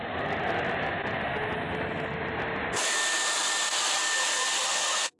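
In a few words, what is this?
leaf blower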